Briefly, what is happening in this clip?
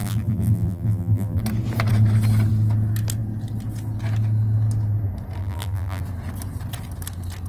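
Small clicks and ticks of a precision screwdriver and light plastic parts being handled as the rotor blade screws come out of a small RC helicopter's rotor head. Under them a low steady hum.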